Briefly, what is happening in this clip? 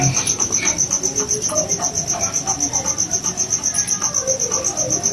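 A cricket chirping steadily: a fast, even, high-pitched pulsing trill, with faint soft sounds of hands shaping dough underneath.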